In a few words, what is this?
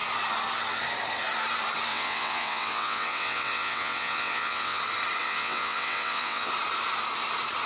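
heat gun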